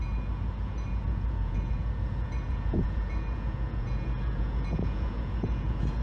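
Diesel-electric locomotive running as it pulls a passenger train past at low speed, a steady low rumble. A handful of short low thumps come from about two and a half seconds in.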